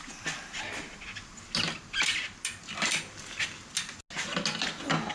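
Bicycle chain clinking and rattling as it is fed by hand onto the rear cog and chain tensioner: irregular light metal clicks, louder and more frequent from about one and a half seconds in.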